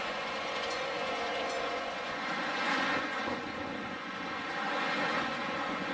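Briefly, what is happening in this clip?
Ride-on 7½-inch gauge model diesel-outline locomotive pulling its cars, the motor running with a steady drone.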